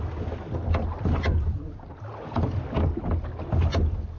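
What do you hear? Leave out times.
A rowboat being rowed with a pair of wooden oars.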